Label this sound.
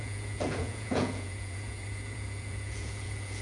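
kitchen noise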